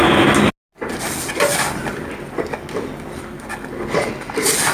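A steady hiss that cuts off abruptly under a second in, then near silence with a few faint, soft rustles of hands kneading wheat-flour dough in a bowl.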